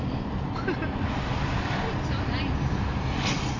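Steady low rumble of road and engine noise from inside a moving vehicle, with faint voices talking underneath.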